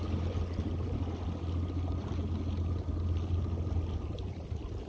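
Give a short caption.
A motor on the crabbing boat running with a steady low hum.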